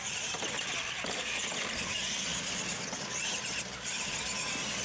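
Two radio-controlled monster trucks launching and racing across dirt: electric motors and gearboxes whining and tyres scrabbling, starting suddenly and rising and falling as they drive.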